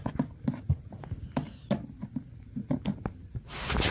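Light, irregular clicks and taps of plastic toy horse hooves and figurine feet being set down on a wooden floor as the toys are made to walk.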